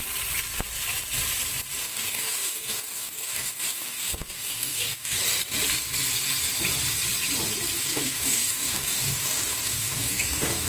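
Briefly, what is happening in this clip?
Garlic, onion and tomato sizzling as they sauté in oil in a stainless steel pot, stirred with a wooden spatula, with scattered sharp clicks over a steady hiss.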